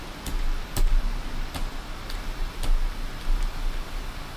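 Computer mouse clicking, about six separate clicks spread irregularly over a faint low hum.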